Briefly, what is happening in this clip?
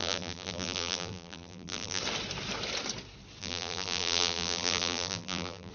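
Heavy rain beating on a car's windshield and roof, heard from inside the moving car, with the wipers sweeping across the glass.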